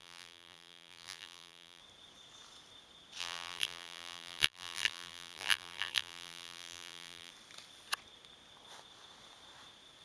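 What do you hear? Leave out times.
A steady high insect drone, like a cricket or cicada chorus, with footsteps scuffing on a dirt path.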